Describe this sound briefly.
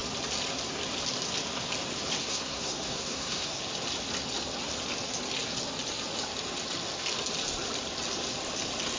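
Steady rain: an even hiss with many separate drops ticking sharply on a surface.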